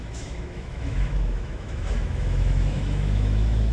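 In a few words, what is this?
vehicle engine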